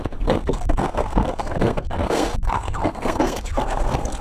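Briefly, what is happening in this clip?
Close-miked chewing and crunching of hard ice and freezer frost: a dense, continuous run of crackling crunches.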